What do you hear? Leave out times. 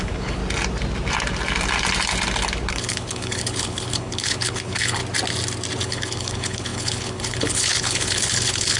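Plastic film wrapper of a triangle kimbap kit crinkling in several bursts as it is folded around the rice ball, with a few light taps of utensils.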